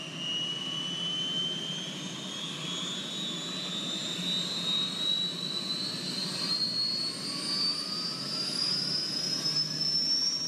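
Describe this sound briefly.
Small intermeshing-rotor helicopter starting up on the ground.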